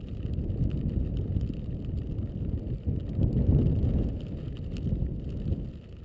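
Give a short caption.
Wind buffeting the microphone of a camera carried by a downhill skier: a low, rough rumble that swells and fades unevenly.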